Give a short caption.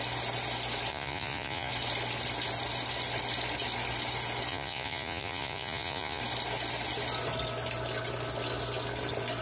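Electrolux LAI17 top-load washing machine filling with water: a steady rush of water pouring into the drum over a low hum.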